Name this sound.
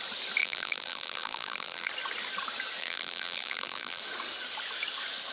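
insects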